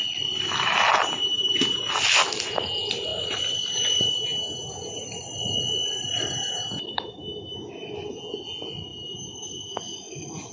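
Forest insects keeping up a steady high-pitched buzz, with scattered light clicks and one sharper click about one and a half seconds in. The highest part of the buzz cuts off about six and a half seconds in.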